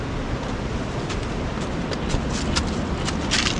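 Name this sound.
footsteps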